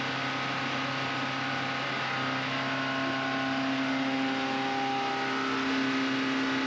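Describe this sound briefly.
A car engine running steadily at a constant speed.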